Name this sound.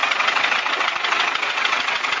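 car engine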